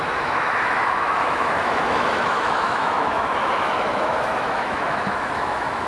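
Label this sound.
engine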